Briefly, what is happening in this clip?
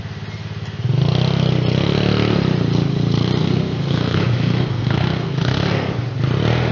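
Pitster Pro pit bike's big-bore single-cylinder four-stroke engine revving up and down as it is ridden.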